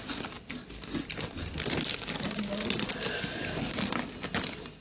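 Crinkling and rustling of a Doritos chip bag as a hand reaches in and takes out a chip, in many quick crackly bursts.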